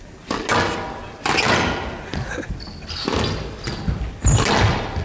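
Squash rally on a glass court: the ball cracks off rackets and walls in a series of sharp knocks about a second apart, the loudest near the end, with short high squeaks of court shoes on the floor.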